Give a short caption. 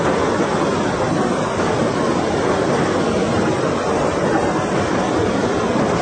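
River water rushing steadily over rocks in shallow rapids.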